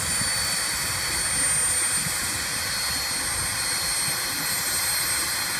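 Eurocopter EC135 helicopter's twin turboshaft engines running on the ground with the rotor turning: a steady high turbine whine over the even rush of the rotor.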